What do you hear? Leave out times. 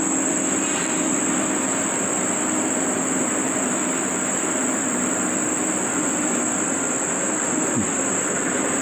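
Insects chirring in a steady, high-pitched chorus.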